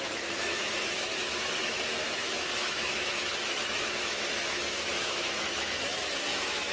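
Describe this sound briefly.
Motorcycle engines running loud and steady at high revs, the bikes circling inside a globe-of-death (maut ka gola) show.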